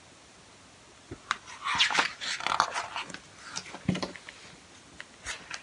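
Stiff pages of a picture book rustling and crackling as they are handled and turned, a string of short crackles and taps starting about a second in.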